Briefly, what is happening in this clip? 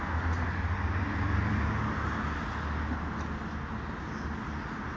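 Road traffic on a city street: a steady rumble of traffic.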